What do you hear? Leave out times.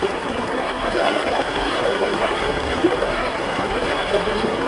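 Mountain stream flowing, a steady rush of water, with two brief sharp clicks.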